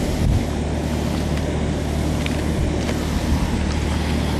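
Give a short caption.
Fillet knife working through a sheepshead on a wooden board.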